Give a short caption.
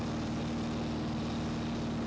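Steady engine and propeller drone of a light propeller aircraft, heard from inside the cabin, with wind rush over it.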